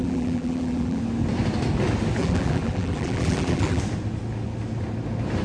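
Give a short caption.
Alexander Dennis Enviro 200 bus under way, heard inside the cabin: its 6.7-litre diesel engine and Allison automatic gearbox hum steadily under the noise of tyres and road.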